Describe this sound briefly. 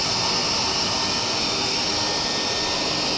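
Shop vac running steadily with a high motor whine, vacuuming soot out of a pellet stove.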